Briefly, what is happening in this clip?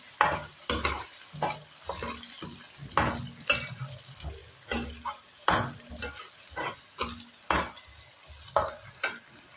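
Chopped onions frying in hot oil in a metal kadhai.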